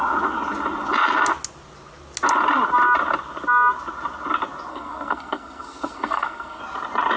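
Car collision heard through a dashcam's microphone: steady road noise inside the car, then a loud crash about a second in. The sound briefly drops out, followed by a sharp knock and a few short beeping tones.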